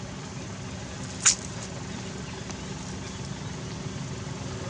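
A motor engine running steadily at a low, even hum, with one brief sharp high-pitched click or squeak about a second in.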